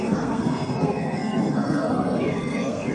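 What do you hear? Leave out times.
Handheld gas torch burning with a steady rushing hiss as it is passed over wet poured acrylic paint, the usual way of popping air bubbles and bringing up cells.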